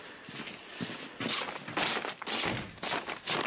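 Footsteps on plastic damp-proof membrane sheeting, rustling with each step, about one step every half second.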